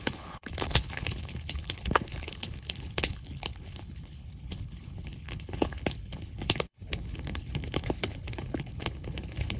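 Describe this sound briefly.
Wood campfire crackling, with frequent irregular sharp pops over a steady low rush.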